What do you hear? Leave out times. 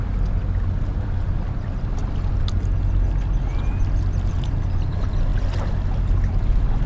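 Small waves lapping against the rocks of a jetty, under a steady low rumble.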